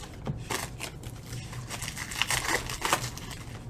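Foil trading-card pack wrapper crinkling and tearing as it is handled and opened by hand, in several short rustling bursts.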